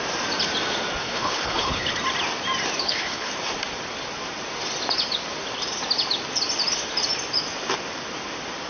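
Outdoor ambience: a steady background hiss with small birds giving short, high chirps and twitters throughout, in a busier cluster a little past halfway. A few sharp clicks stand out.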